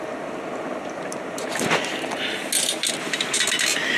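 Hand-pumped spray bottle misting a woodlouse enclosure to keep its humidity up: a faint hiss, then from about two seconds in a cluster of quick trigger clicks and short sprays.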